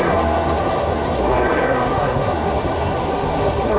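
Horn of an approaching Norfolk Southern GE C44-9W (Dash 9) locomotive blowing for a grade crossing: one blast trails off within the first half-second, a weaker brief note sounds about one and a half seconds in, and a new blast starts just before the end. A low rumble runs underneath.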